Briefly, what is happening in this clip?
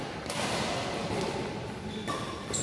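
Badminton rally in a large indoor hall.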